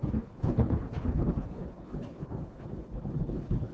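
Low rumbling noise with a few sharp clicks and crackles. It starts abruptly out of near silence.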